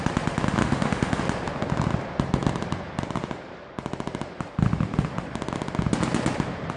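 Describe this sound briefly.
Many machine guns firing full-auto at once along a firing line: a dense, overlapping stream of bursts with only a few brief lulls.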